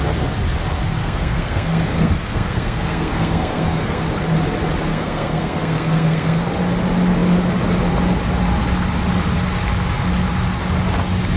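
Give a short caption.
Yamaha personal watercraft engine running under way at steady speed, over the rush of water and wind.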